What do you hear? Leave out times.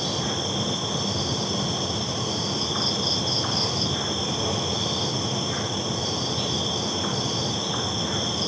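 Night insect chorus: crickets and other insects keep up a steady, high-pitched continuous trill.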